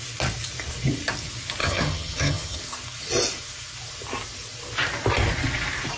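Cumin seeds and dried red chillies sizzling in hot oil in a steel kadai for a tadka, with scattered sharp clicks and pops, some from a spoon stirring in the pan in the first seconds. The crackle of cumin in oil is the sign that the oil is hot enough for tempering.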